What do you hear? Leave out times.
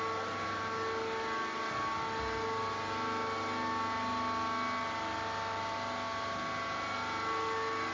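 Wood-shavings baling machinery running: a steady mechanical hum of several held tones.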